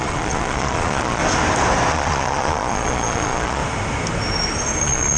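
Steady street traffic noise, with a vehicle passing and swelling louder about one and a half to two and a half seconds in.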